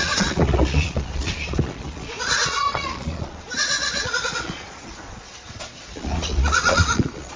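Young goat kids bleating about four times in high calls, the last one wavering. A few sharp knocks come between the calls, the loudest about one and a half seconds in.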